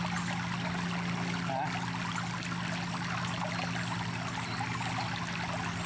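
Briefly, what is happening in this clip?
Shallow creek water trickling and running steadily, with a low steady hum underneath.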